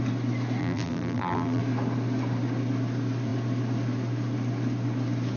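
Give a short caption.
Eggs frying in a pan on the stove: a steady soft sizzle over a constant low hum.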